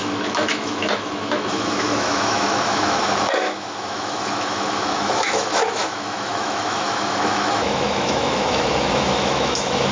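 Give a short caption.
Kitchen tap running and splashing onto chicken in a metal colander over a glass bowl, with clinks and knocks of dishes and pots. The sound changes abruptly several times.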